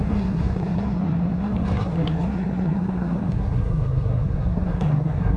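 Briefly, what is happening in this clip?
Suzuki King Quad 300 quad bike's single-cylinder four-stroke engine running steadily under way. Its pitch dips briefly several times and comes back up as the throttle is eased and reopened.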